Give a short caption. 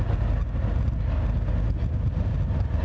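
Steady low rumble of a river cruise ship's diesel engine, with a couple of faint clicks.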